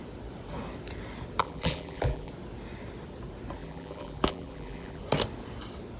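A few short, sharp plastic clicks and taps from handling a glitter eyeshadow palette and its applicator, the loudest pair about one and a half seconds in and two more around four and a half seconds in, over near silence.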